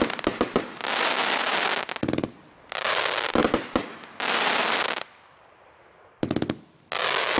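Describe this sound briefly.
Cutting Edge 'Final Cut' fireworks cake firing a long string of shots.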